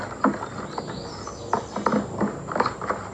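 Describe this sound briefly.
Homemade slime mix of glue, detergent, baking soda and boric-acid water being stirred in a plastic tub, making many small irregular clicks and sticky taps.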